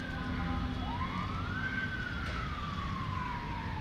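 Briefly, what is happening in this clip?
Wailing siren of an emergency vehicle.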